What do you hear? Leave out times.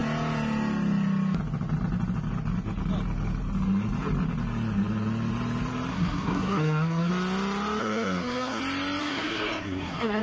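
Ford Falcon Sprint engine under full acceleration, heard from inside the cabin.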